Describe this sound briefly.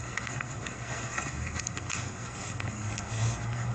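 Small sharp clicks and taps from a Beretta 9000S polymer-framed pistol being handled just after reassembly.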